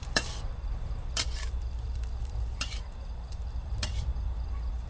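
Fried rice sizzling in a hot pan while a metal spatula stirs it, knocking and scraping against the pan about five times.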